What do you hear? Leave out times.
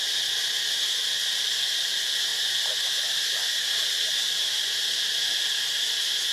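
Dense, steady insect chorus, a high shrill drone that does not change.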